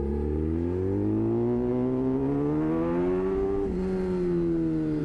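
Kawasaki ZX-10R's inline-four engine pulling as the bike accelerates, its pitch climbing steadily for about three seconds, with a brief dip about three and a half seconds in, then easing slightly lower.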